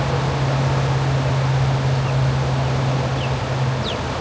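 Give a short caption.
Turbulent whitewater rushing below a dam, a steady hiss.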